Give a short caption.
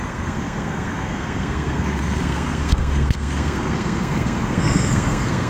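Steady road-traffic noise.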